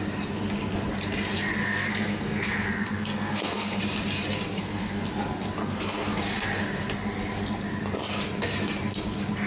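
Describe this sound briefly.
Wet squelching of rice and curry being mixed and squeezed by hand on a stainless steel plate, with chewing and scattered sharp lip smacks and clicks, over a steady low hum.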